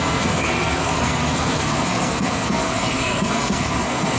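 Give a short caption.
Steady mechanical background rumble and hum.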